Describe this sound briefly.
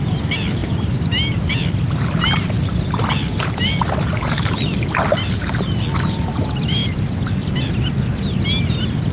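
Birds chirping over open water, short high calls repeated quickly and steadily.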